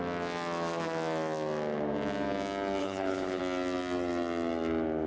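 North American T-6 Texan's nine-cylinder radial engine and propeller droning as the aircraft flies past, the pitch sliding slowly down through the pass.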